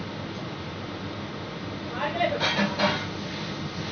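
Steady hiss of room air conditioning, with a brief burst of indistinct voice a little after two seconds in.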